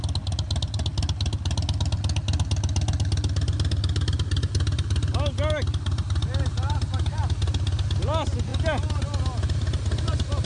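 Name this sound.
motorcycle engine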